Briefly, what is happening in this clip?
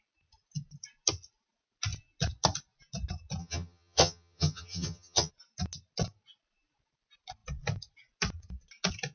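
Computer keyboard being typed on: quick key clicks in uneven bursts.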